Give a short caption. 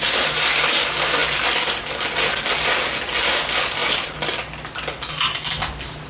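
Crinkly plastic wrapper on a sleeve of crackers being torn open and rustled.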